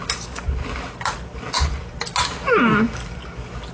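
Crisp crunching of a sugary cereal being chewed, with a few sharp clicks of spoons on plastic bowls. A short falling 'mmm' from one of the eaters comes about two-thirds of the way through.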